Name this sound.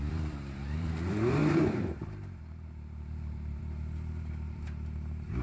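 UTV engine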